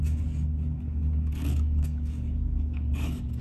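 Pencil scratching short strokes on paper along a plastic ruler, several separate marks, over a steady low hum.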